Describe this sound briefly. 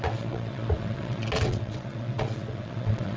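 Kitchen knife chopping on a plastic cutting board.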